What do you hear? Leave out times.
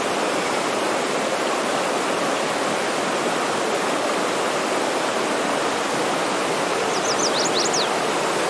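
Forest stream rushing over rocks in a small rapid, a steady, even roar of water.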